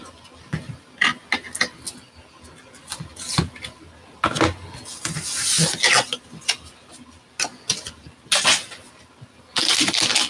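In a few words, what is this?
card pack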